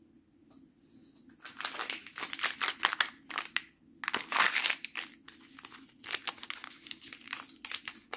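Small plastic toy packet crinkling as it is pulled open by hand: quiet at first, then a dense run of crackles from about one and a half seconds in, thinning to scattered crinkles near the end.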